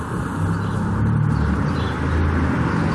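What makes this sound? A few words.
car engine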